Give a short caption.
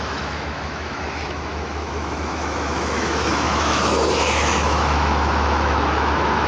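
Longboard wheels rolling over asphalt as a crouching rider passes close by.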